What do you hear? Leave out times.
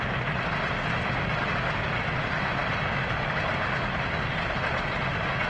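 Coal train's hopper cars rolling past on the rails, a steady rumble of steel wheels on track.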